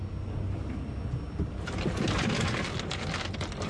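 A bin of mingo (vermilion) snapper tipped out onto a fillet table: a rush of fish sliding and slapping out for a second or so, then a heavy thump near the end.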